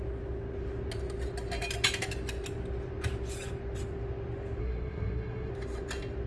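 Metal canning lids and screw bands clinking and scraping against glass Mason jars as they are set on and screwed down, with a run of light clicks from about one to two and a half seconds in and a few more later. A steady low hum runs underneath.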